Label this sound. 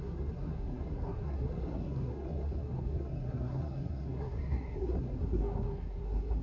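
jeep engine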